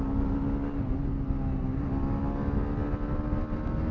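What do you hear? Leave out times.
Motorcycle engine heard from the rider's helmet, revs climbing and dropping again and again as the bike accelerates and slows for corners, with steady wind rumble on the microphone.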